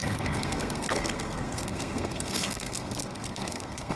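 Walking along a sidewalk: a steady outdoor hiss with scattered light clicks and rustling from footsteps and the hand-held phone, and a faint low hum underneath.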